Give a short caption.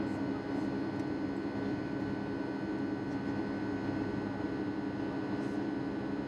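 Cabin noise inside a Boeing 757 in flight: a steady rush of jet engines and airflow, with several steady whining tones.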